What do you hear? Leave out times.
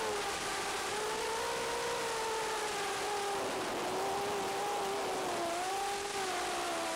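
Racing quadcopter's brushless motors whining, their pitch rising and falling with throttle.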